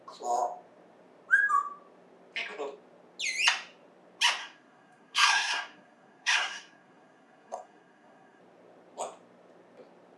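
African grey parrot making a string of about nine short calls, roughly one a second, some of them whistle-like pitch glides.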